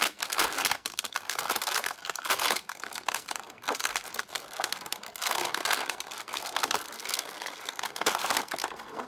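Clear plastic toy packaging crinkling and crackling continuously as hands work a toy out of it.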